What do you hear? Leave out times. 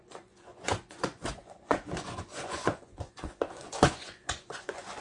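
Cardboard box being opened by hand.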